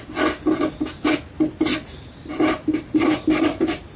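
Pen scratching on paper in a quick series of short, faint strokes as Hindi letters are written out by hand.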